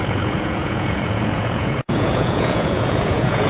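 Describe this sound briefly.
Engine of a heavy 6x6 army truck running steadily as it drives over rough ground.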